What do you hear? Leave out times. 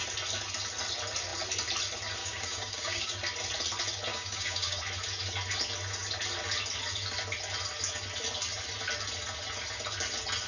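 A thin stream of water pouring from an inlet pipe into a partly filled water tank, splashing steadily into the water's surface, with a faint low hum underneath.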